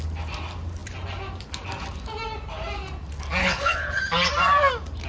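Large birds honking: a few softer honks, then two loud, drawn-out calls that fall in pitch near the end.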